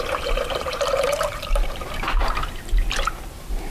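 Juice from a can of sliced beets pouring into a saucepan of vinegar, sugar and water, then a few separate splashes in the second half as the beet slices drop into the liquid.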